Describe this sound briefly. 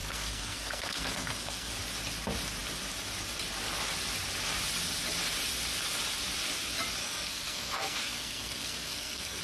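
Seasoned ground beef sizzling in a nonstick frying pan while a spatula stirs it, with a few sharp clicks of the spatula against the pan.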